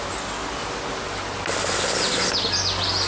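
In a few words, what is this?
insect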